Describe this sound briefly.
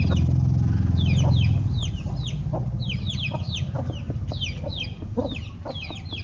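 Chickens clucking softly while foraging, over a steady stream of rapid, high, downward-sliding chirps.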